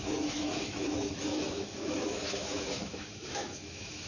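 Whiteboard being wiped clean with an eraser: a run of uneven rubbing strokes that die away about three seconds in.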